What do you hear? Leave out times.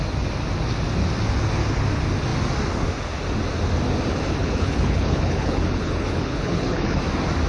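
Steady rush of rain and wind buffeting the camera's microphone, with a heavy low rumble underneath.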